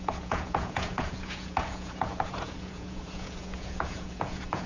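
Chalk writing on a blackboard: irregular sharp taps and short scrapes a few times a second, with a pause of about a second past the middle, over a steady low hum.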